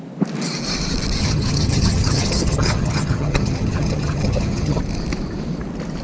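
A hooked bass splashing and thrashing at the water's surface as it is reeled in. The sound starts suddenly about half a second in and keeps on as a steady crackling splash mixed with reel and rod handling noise.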